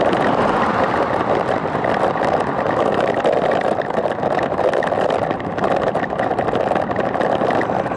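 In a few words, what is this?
wind noise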